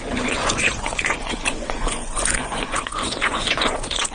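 Chicken quesadilla being chewed up close: a steady run of irregular short mouth clicks and crunches.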